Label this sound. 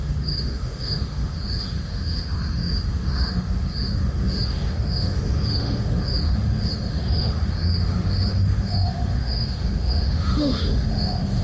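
cricket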